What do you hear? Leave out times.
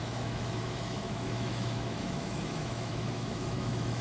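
Steady aircraft engine noise: an even hiss over a low droning hum that drops out briefly a few times.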